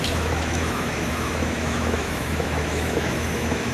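Steady low rumble and hiss of background noise, with a faint click about a quarter of a second in.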